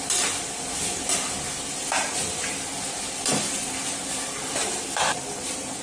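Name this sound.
stir-frying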